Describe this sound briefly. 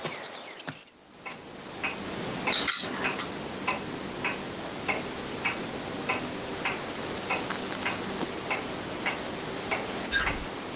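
A clock ticking steadily in a quiet room.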